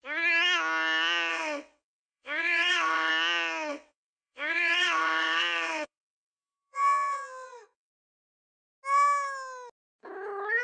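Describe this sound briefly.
Recorded cat meows played one at a time from a cat-sounds phone app.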